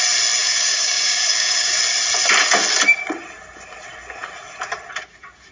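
Apartment door-entry buzzer sounding steadily for about three seconds as the entrance lock is released, then cutting off. Clicks and knocks follow, at the end of the buzz and again about two seconds later.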